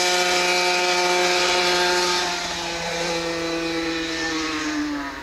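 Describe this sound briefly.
A 125 cc racing kart's two-stroke engine running hard at high revs as the kart climbs past.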